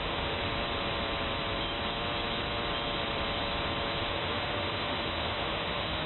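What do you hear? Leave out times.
Ham radio receiver hiss: steady band noise with several faint steady tones in it, cut off sharply at the top like audio through a narrow receive filter.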